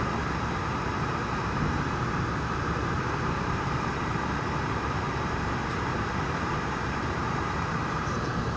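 Steady rain falling, an even, unbroken hiss with no thunderclap.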